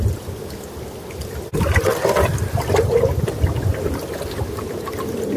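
Water sloshing and splashing in a shallow spring pool as someone wades in it and scoops up silt by hand. It is faint at first, then louder and more irregular after an abrupt cut a little under two seconds in.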